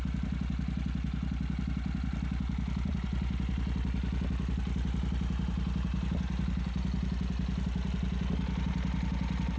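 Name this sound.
motorcycle engine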